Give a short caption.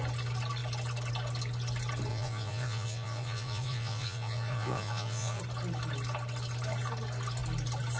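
A steady rushing noise over a constant low hum.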